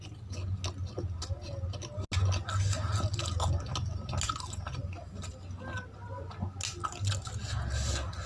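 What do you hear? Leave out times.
Close-miked eating: chewing of aloo paratha dipped in dal, with wet mouth smacks and sharp clicks scattered irregularly.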